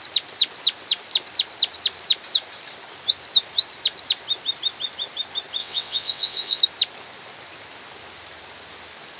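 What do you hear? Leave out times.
White-headed munia (emprit kaji) singing.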